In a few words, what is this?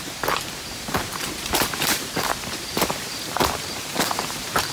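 footsteps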